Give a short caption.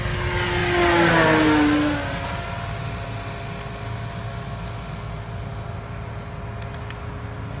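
Electric radio-controlled model airplane, driven by an E-flite 40 brushless motor turning a 13x10 propeller, droning in flight.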